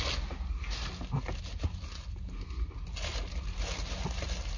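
Plastic food packaging crinkling as it is handled, with small crunches from chewing a crispy walnut cookie. It is loudest at the start, then quieter.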